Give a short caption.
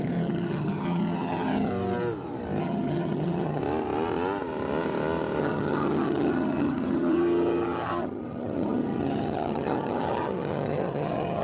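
Engine and propeller of a giant-scale 89-inch Slick radio-control aerobatic plane in flight.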